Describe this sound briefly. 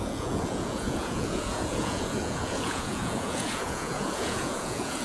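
Ocean surf washing and breaking in the shallows, a steady rushing wash, with wind buffeting the microphone.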